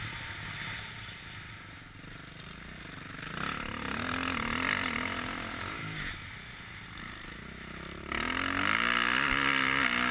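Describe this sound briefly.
Motocross bike engine heard from on board, revving up and falling off again and again as the rider works the throttle around the track. It comes in several loud surges.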